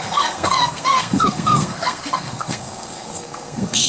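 Month-old Border Collie puppies whimpering and yipping in short, high-pitched cries, many in quick succession over the first two seconds, then fewer. Near the end comes a brief, loud burst of hiss-like noise, the loudest sound here.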